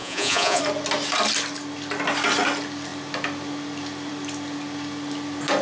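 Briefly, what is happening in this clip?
A stainless-steel curd harp sweeping through firm cheese curd and whey in a steel vat.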